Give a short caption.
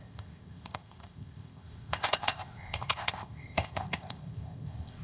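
Scattered sharp clinks and clicks from wheel hardware being handled: a lug wrench on the lug nuts and the center cap being fitted to an alloy wheel hub. Steady background noise runs under them.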